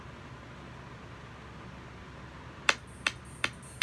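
Low room noise, then from about three seconds in a run of four sharp, evenly spaced clicks, close to three a second.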